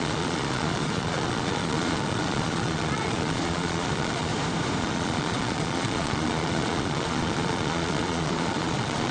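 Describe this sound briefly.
Steady cabin noise of a Boeing 757-200 on final approach, heard from a window seat over the wing: a constant rush of jet engines and airflow with a few steady hums running through it.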